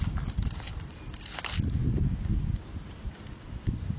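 Wind buffeting the microphone in gusts, the strongest a couple of seconds in. Thin plastic packaging crinkles under the hands in the first couple of seconds.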